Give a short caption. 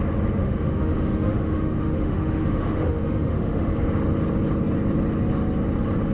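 A passenger train running at speed, heard from inside the carriage: a steady rumble of wheels on track with a constant low hum.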